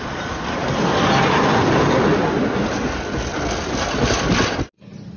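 A steam locomotive and passenger coaches passing close by on the track, a steady rumbling noise of wheels and carriages that swells about a second in, fades slowly and then cuts off suddenly near the end.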